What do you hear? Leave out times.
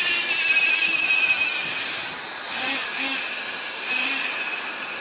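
Traxxas Revo nitro RC monster truck's small glow-fuel engine running at a high-pitched whine, revving up and down in repeated sweeps as it is driven.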